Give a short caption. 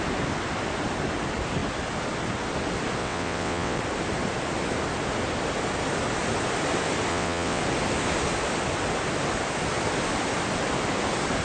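Heavy ocean surf breaking on rocks and churning white water, a steady, even roar with no single crash standing out.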